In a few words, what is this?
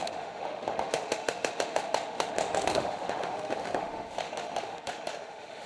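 paintball marker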